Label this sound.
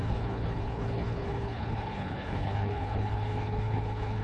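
scooter engine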